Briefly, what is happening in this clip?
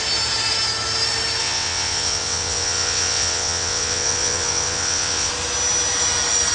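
A power tool running continuously in a stone-carving yard: a high whine that dips in pitch now and then over a lower hum and steady noise.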